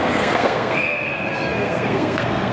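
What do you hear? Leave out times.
Ice hockey rink during play: voices of players and spectators chattering throughout, with a few sharp knocks of puck or sticks against the boards.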